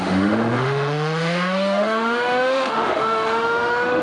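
Ferrari 458 Speciale's naturally aspirated 4.5-litre V8 accelerating hard away. Its pitch climbs steadily, drops sharply at an upshift about three seconds in, then climbs again.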